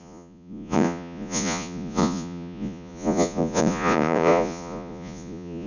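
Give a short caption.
Thick glitter slime being stretched, dropped and squished into a glass dish: a string of short squelching, slapping sounds.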